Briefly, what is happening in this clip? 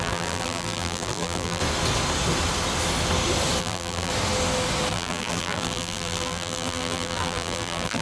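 Caterpillar hydraulic excavator's diesel engine running under load as it drags a steel dredging barge.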